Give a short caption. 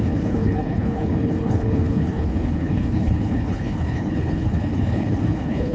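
Airliner's engines at take-off power heard from inside the cabin during lift-off and initial climb: a steady, loud rumble.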